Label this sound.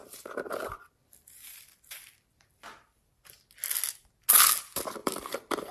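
containers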